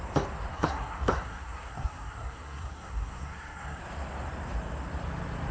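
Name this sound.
chopping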